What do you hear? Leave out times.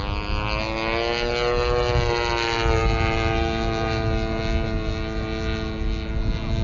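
OS 160 FX two-stroke glow engine of a Seagull Edge 540 model aerobatic plane running in flight, with its propeller, growing louder as the plane comes close.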